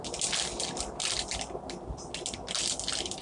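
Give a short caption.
Clear plastic wrapping crinkling and crackling in irregular sharp crackles as it is handled and cut open.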